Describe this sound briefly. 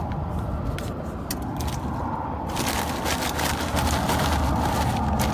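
A plastic snack packet crinkling and rustling in the hand, with scattered sharp clicks and crackles of handling, over a steady low rumble.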